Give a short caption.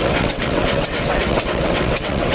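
1924 Chicago Pneumatic 50 hp horizontal diesel engine running, with a steady rhythmic clatter of regular knocks over its continuous din.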